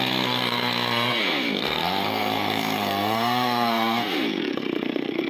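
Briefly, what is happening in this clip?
Chainsaw running while cutting wood.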